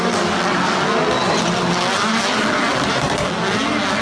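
Turbocharged rallycross supercar engines at race speed, revving up and down through gear changes, with one sharp crack about three seconds in.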